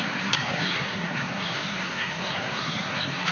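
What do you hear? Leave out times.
Cat chewing dry kibble: faint, irregular small crunches over a low steady hum.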